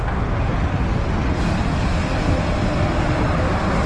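Steady rushing noise of riding a road bicycle beside traffic: wind on the microphone and road noise, heaviest in the low end, with passing vehicles.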